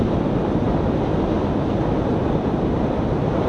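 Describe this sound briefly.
Wind rushing over the microphone of an RC plane's onboard camera in flight.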